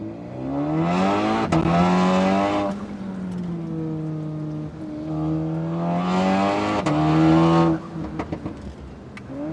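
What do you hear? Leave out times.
Stage 3-tuned Škoda Octavia vRS 245's turbocharged 2.0-litre four-cylinder accelerating hard in three pulls.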